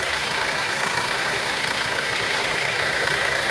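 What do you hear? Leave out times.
2021 Honda Civic Sport hatchback's 1.5-litre turbocharged four-cylinder idling, with scattered clicks and knocks.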